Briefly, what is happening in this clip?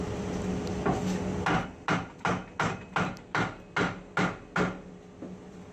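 Shop dust collector running with a steady hum, with scattered light clicks and handling noises.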